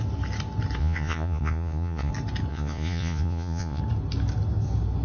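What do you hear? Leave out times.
A cat crunching and chewing pieces of raw cucumber: many irregular crisp crunches over a steady low hum.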